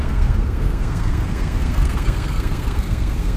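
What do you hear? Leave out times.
Road traffic passing.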